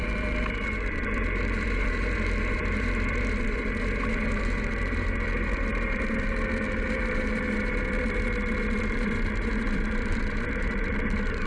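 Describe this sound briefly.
Indian Scout V-twin motorcycle cruising steadily on the open road, engine running at a fairly constant speed under heavy wind noise on the bike-mounted microphone.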